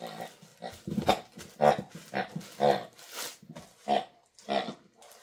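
A Honking Hog grunting pig dog toy, squeezed over and over as a puppy chews it, letting out a quick series of short pig-like grunting honks, about two a second.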